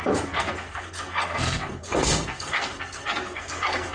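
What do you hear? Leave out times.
Modified International hit-and-miss engine running with buzz-coil make-and-break ignition.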